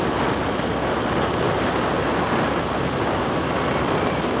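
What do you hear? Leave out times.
Steady road noise from riding a motor scooter or motorbike.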